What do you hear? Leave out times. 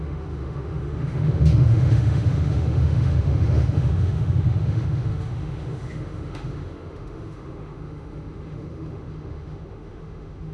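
GT6M low-floor articulated tram running, heard muffled.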